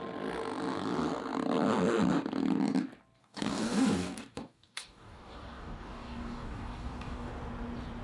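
Zipper on a fabric cat-carrier backpack being pulled shut around its curved mesh door, in long rasping strokes with a short pause in between. About five seconds in this gives way to a steady low outdoor background noise.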